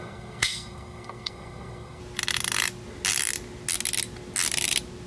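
Duralast 90-tooth encapsulated ratchet: a single sharp click just under half a second in, then five short bursts of fine, rapid ratchet clicking as the socket is turned against the mechanism.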